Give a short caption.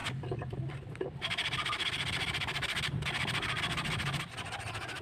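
Sandpaper rubbed by hand over a wooden slingshot fork carved from a tree branch, in quick back-and-forth rasping strokes.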